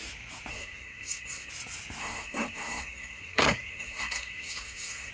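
Plastic bone folder rubbing over paper card in soft scraping strokes, burnishing a glued card flat. About three and a half seconds in, a single sharp click as the folder is set down on the table.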